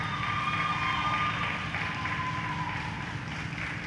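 Audience applause at an ice rink after a skating program ends, with a thin steady tone over it for the first second and a half.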